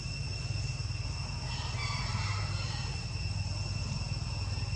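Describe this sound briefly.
Steady high-pitched insect drone in the forest, holding two even tones throughout, over a low rumble.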